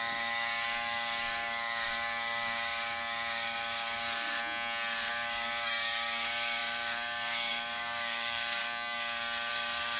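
Remington Wetech PF7580 electric shaver running with a steady, even buzz as it cuts chest hair.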